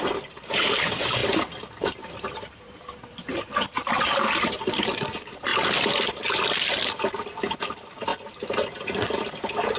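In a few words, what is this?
water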